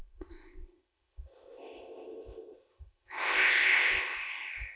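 A woman breathing slowly and audibly: a softer breath in about one and a half seconds in, then a longer, louder breath out about three seconds in.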